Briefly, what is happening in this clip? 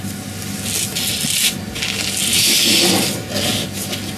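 A sheet of painting paper being slid and turned on a tabletop: a few short rustling scrapes.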